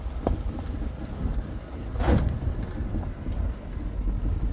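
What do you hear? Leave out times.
Wind buffeting the camera microphone outdoors.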